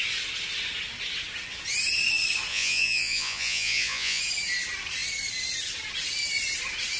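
Indian flying foxes calling: a string of shrill, arching squeals, about one a second, starting about one and a half seconds in over a steady hiss.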